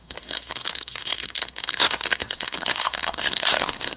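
Plastic trading card pack wrapper crinkling as it is torn open and handled, a dense continuous crackle.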